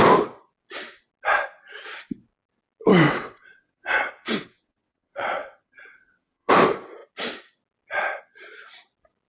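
A man breathing hard with exertion while lifting a dumbbell: short, forceful breaths and sighing exhalations, the loudest roughly every three and a half seconds.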